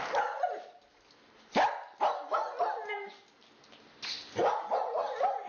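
Short, high-pitched animal calls in bursts: one sharp call about one and a half seconds in, a quick run of shorter calls after it, and another run near the end.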